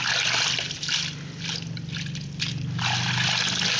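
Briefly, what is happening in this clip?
Water sloshing and splashing as hands swish water spinach around in a plastic basin of water.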